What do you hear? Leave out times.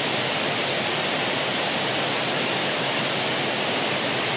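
Heavy rain falling steadily: an even, unbroken hiss.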